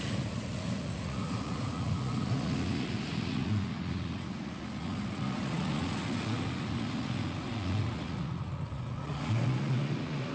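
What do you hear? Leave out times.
Monster truck engine running and revving up and down several times.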